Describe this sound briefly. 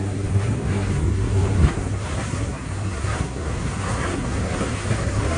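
Charter fishing boat's engine droning steadily under way, with wind buffeting the microphone and the rush of sea water.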